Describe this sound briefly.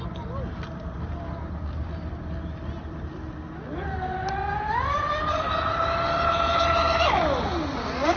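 Twin Leopard 4082 2000kv brushless motors of an RC racing catamaran whining at speed.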